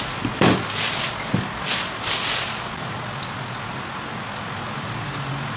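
Raw potatoes set down one after another into a stainless steel bowl, several knocks with the loudest about half a second in. From about two and a half seconds in, faint light scraping of a vegetable peeler on a potato.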